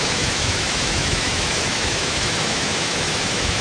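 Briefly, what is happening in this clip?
Steady hiss of heavy rain in hurricane wind.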